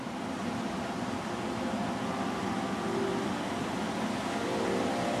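Steady roar of Pacific Ocean surf breaking on the beach, an even wash of noise with no distinct strokes.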